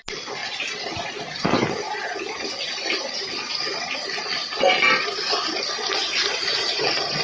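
Masala water poured from a steel bowl into a steel dish, with steel dishes knocking together about five seconds in, over the steady faint hiss of chicken frying in an aluminium pot on a wood fire.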